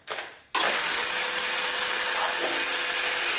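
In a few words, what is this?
power tool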